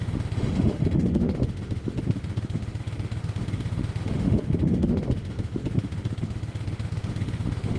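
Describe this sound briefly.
Wickham rail trolley's engine running steadily.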